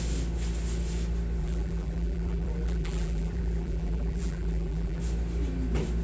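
Steady low hum of a room air conditioner, with a few faint soft brushing sounds about halfway through and near the end.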